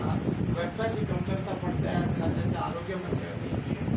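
A man speaking Marathi without a pause, over steady low background noise.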